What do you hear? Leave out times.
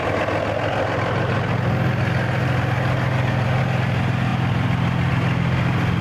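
Semi truck's diesel engine idling steadily.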